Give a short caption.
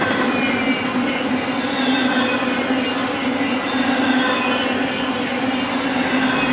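Intermodal freight cars carrying highway trailers and double-stacked containers rolling past, steel wheels on rail giving a steady rumble and clatter. Thin high tones slide down in pitch over and over.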